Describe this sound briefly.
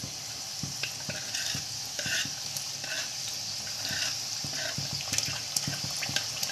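Strips of maida dough for namak pare deep-frying in medium-hot oil in a steel wok. A steady sizzle.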